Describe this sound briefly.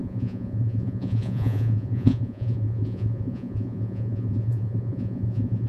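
A steady low hum runs throughout, with a few light knocks and clicks from the wooden flat-pack TV console being handled.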